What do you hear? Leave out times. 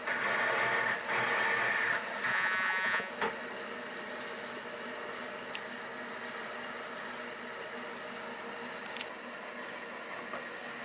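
Drill press running with a drill bit counterboring a screw hole in a cold-rolled steel jaw plate, over a steady high whine.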